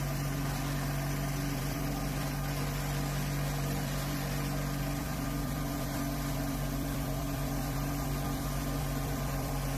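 Mini excavator (backhoe) running steadily under load with a steady pitched hum, its hydraulics driving a Kusakarugon brush-and-grass mower attachment that is shredding tangled vines and weeds.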